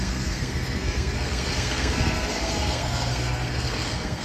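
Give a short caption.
Horn of an approaching commuter train.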